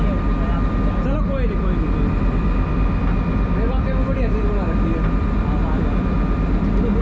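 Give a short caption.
Large diesel engine of a Wirtgen WR 2400 road recycler, a 430 hp twin-turbo Mercedes-Benz, idling steadily: a loud low rumble with a constant high whine over it.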